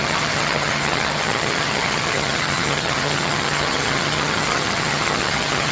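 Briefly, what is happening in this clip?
Heavy rain drumming on a corrugated metal sheet roof, a loud, steady, unbroken hiss.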